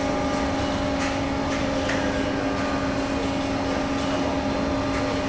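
Steady hum of workshop machinery or ventilation, one fixed tone with a few overtones, with a few faint clicks a little over half a second in and around one and a half seconds in.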